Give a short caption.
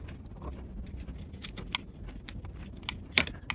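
Light clicks and taps of a flat tool against a plastic refrigerator door mullion while epoxy putty is pressed and shaped around the spring sleeve.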